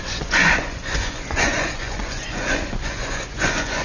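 A cyclist breathing hard and fast in quick, even puffs, about two a second, from the effort of pedalling up a very steep street.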